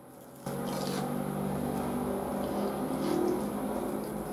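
A steady, motor-like drone that starts abruptly about half a second in and holds, with a few crunching bites of a breaded fried shrimp over it.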